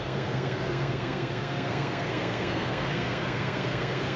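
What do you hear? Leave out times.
Steady street-traffic noise: motorbike engines and tyres merging into one continuous wash with a faint low hum, nothing standing out.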